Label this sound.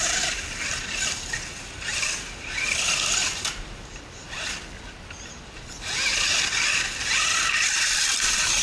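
RC car motor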